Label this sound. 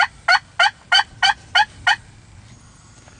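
turkey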